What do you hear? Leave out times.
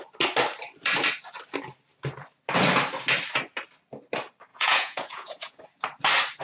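Unboxing a hockey card box: the metal tin and the inner box are opened and handled, making a scatter of irregular clicks, knocks and rustles.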